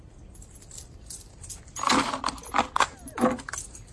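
Clattering and jingling as a dog reaches a plastic shopping basket and takes hold of it, in a run of quick sharp strokes lasting under two seconds around the middle.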